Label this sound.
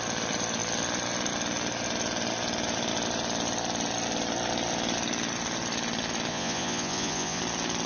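edger engine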